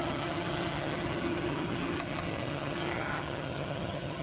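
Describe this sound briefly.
Cat 308E2 mini excavator's diesel engine running steadily, with a few sharp metal clanks from the undercarriage while the track is off.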